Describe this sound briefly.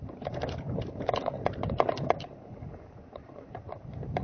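Mountain bike riding over a rough dirt and leaf-covered forest trail: a rough rumble of tyres on the ground, swelling and fading, with irregular rattles and clacks from the bike's chain and frame jolting over bumps.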